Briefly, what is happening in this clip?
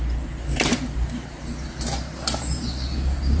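Shovel work in a metal wheelbarrow loaded with cut weeds: a handful of sharp scrapes and knocks.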